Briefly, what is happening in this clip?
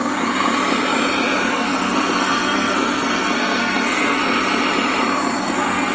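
Radio-controlled model LiuGong wheel loader working: a steady simulated diesel engine sound runs throughout, with whines that rise and fall several times as it drives and lifts its bucket.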